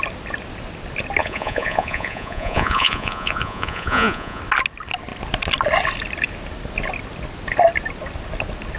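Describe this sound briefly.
Water sloshing and gurgling against a GoPro held in the water while snorkeling.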